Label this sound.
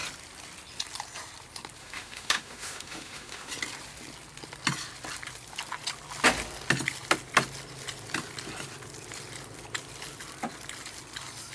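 spoon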